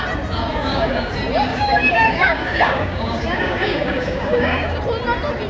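Background chatter of several people talking at once, their voices overlapping.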